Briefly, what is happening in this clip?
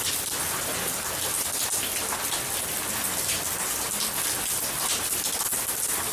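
Steady rain falling, with many small, sharp drop ticks over an even hiss.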